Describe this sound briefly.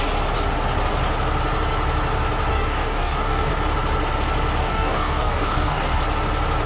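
Diesel engine of a 50-ton Miller Industries Vulcan 950 rotator tow truck idling steadily, with a constant high whine over the low rumble.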